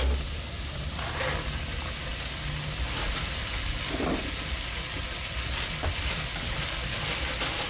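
Frozen mixed vegetables tipped into a hot pan of sautéing bell peppers and red onion, sizzling steadily; the sizzle grows stronger partway through as the frozen pieces hit the hot pan. A loud knock sounds just after the start, and a few fainter knocks follow.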